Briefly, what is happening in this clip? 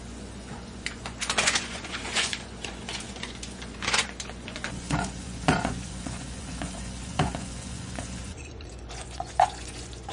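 Wooden chopsticks stirring instant jjajang noodles in a nonstick frying pan, with a quick run of sharp clicks and scrapes against the pan.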